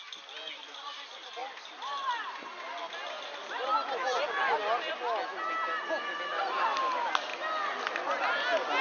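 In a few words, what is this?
crowd voices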